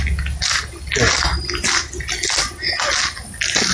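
Footsteps crunching on a gravel path at a steady walking pace, about one step every two-thirds of a second.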